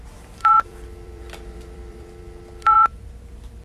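Telephone line tones: a short, loud touch-tone beep, then a quieter, steady two-note dial tone for about two seconds, then another touch-tone beep. The tones signal that the call has been hung up.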